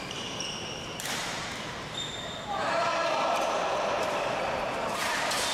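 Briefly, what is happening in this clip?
Badminton rally: sharp racket strikes on the shuttlecock, repeated through the rally, with shoes squeaking briefly on the court floor, over steady background chatter in the hall.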